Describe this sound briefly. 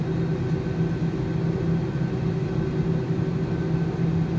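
Steady cabin drone of a jet airliner taxiing after landing, its turbofan engines at idle: a constant low hum with a faint high whine above it.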